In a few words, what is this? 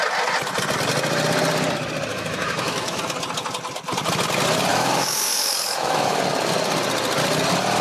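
lawn tractor engine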